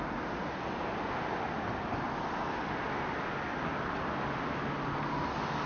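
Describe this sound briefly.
Steady outdoor background noise, with the compact camera's optical zoom motor whirring in short high-pitched spells.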